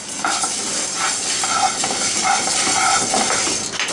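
Wooden spatula stirring split urad dal as it dry-roasts in a non-stick pan: repeated scraping and the rustle of the lentils sliding over the pan, with a knock near the end.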